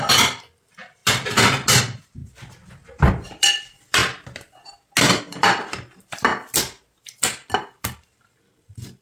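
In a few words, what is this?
tap water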